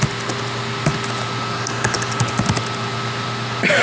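Typing on a computer keyboard: a scattered handful of light key clicks, with a louder cluster of clicks near the end. A steady faint electrical hum runs underneath.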